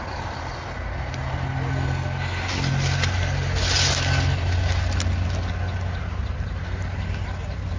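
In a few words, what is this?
vehicle engine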